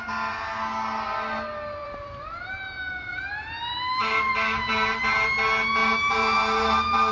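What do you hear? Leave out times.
Fire engine siren wailing as the truck responds.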